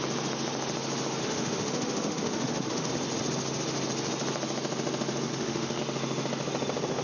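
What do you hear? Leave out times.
Robinson R44 helicopter in flight, heard from inside the cabin: its Lycoming six-cylinder piston engine and rotors make a loud, steady drone with a constant low hum.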